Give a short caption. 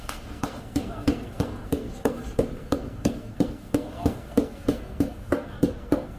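Sohan being cut at a hand-worked cutter on a steel counter.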